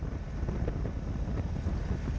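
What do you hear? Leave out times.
Cruiser motorcycle engine running steadily at road speed, with wind noise on the bike-mounted microphone.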